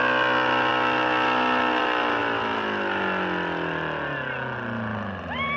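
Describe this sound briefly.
1950 Oliver tractor's Detroit Diesel 4-53 two-stroke engine running hard while pulling a weight-transfer sled.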